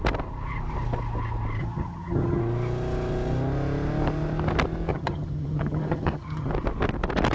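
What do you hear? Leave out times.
2016 Scion FR-S's 2.0-litre flat-four engine, fitted with Tomei unequal-length headers and a Manzo cat-back exhaust, revving up and falling back over and over as the car accelerates and slows between cones. It is heard from inside the cabin, with tires squealing through the turns.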